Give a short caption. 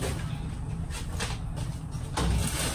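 Irregular knocks, clicks and rustling as supplies are handled and put away inside a food trailer.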